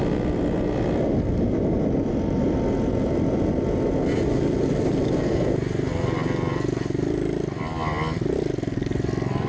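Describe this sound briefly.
Small mini motorcycle engine running under way, its note rising and falling repeatedly as the throttle opens and closes.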